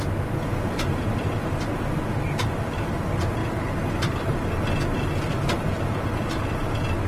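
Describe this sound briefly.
Steady low rumble of a KCSV-6 tram running along the track, heard from the driver's cab.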